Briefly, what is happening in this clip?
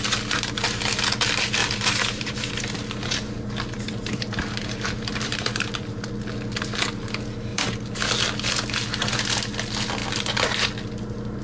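A white plastic mailer bag crinkling and rustling as it is handled and slit open with a pocket knife.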